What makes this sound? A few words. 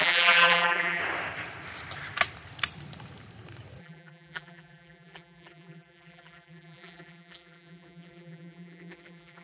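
rifle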